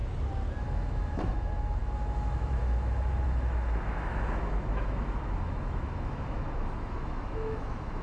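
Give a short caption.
Car driving through city traffic: a steady low road and engine rumble.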